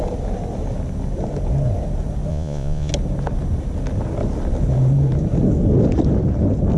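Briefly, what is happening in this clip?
Super 73 electric bike being ridden over rough ground: a steady low rumble with scattered clicks and knocks.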